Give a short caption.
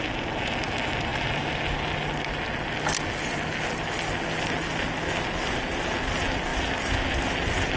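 Steady road noise of a bicycle ride on an asphalt path: tyres rolling and the bike lightly rattling, with wind rumbling on the microphone in uneven gusts.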